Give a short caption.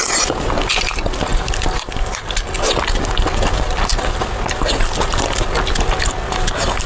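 Close-up eating sounds: a person biting and chewing.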